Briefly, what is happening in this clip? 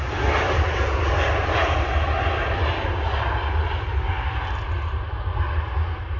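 Twin-engine jet airliner on its takeoff roll, engines at takeoff power.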